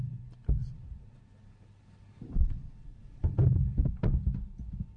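Table microphones being handled and moved: a series of dull thumps and knocks close to the microphones, with some muffled talk among them.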